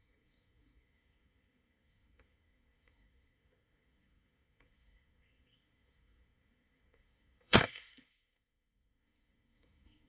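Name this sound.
rifle shot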